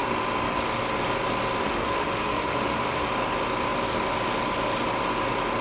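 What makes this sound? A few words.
recovery machine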